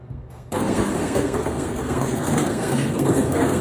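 Plastic casters of a folding platform hand truck rolling across a hard floor: a steady rumble that starts suddenly about a second in.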